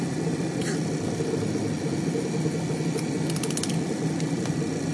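A steady low hum of background noise, with a short run of faint clicks about three and a half seconds in.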